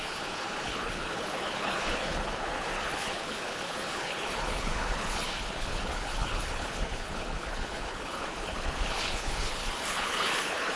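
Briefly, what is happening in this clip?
Boeing 737-800's CFM56 jet engines as the airliner lands and rolls out on the runway.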